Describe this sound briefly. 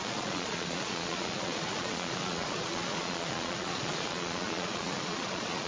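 Waterfall cascading over boulders: a steady, unbroken rush of falling and churning water.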